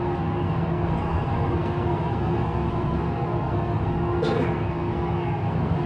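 Duewag/Siemens MGT6D low-floor tram running at a steady speed, heard on board: a steady rumble of wheels on rails with a constant motor hum. A short sharp squeak comes about two-thirds of the way through.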